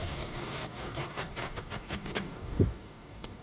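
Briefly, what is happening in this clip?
A kitchen knife with its broken tip ground round, drawn along a straightedge to slice leather into a 4 cm strip: rasping, scraping strokes in two long runs, with sharp clicks among them.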